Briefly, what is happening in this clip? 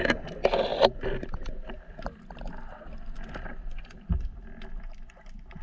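Muffled water noise heard underwater as a spearfisher swims with a pole spear, rising and falling in irregular surges.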